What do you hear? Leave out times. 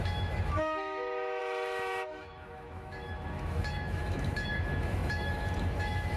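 EMD F-unit diesel locomotives passing close by at low speed, engines rumbling and the bell ringing steadily. The multi-chime air horn sounds two long blasts.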